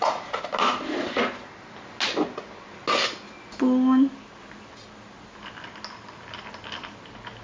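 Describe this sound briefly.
Spoon and beaters clinking and scraping against a stainless-steel mixing bowl and a glass of iced milk while whipped coffee foam is scooped: a string of scattered clinks and knocks.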